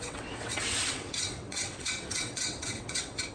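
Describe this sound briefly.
Small parts being handled and fitted on a ceiling fan's white plastic bottom plate.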